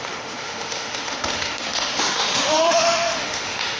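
Indoor football on a sports-hall court: sharp knocks of the ball being kicked and feet on the hard floor, the loudest about one and a half seconds in, then a held shout from a player near the end.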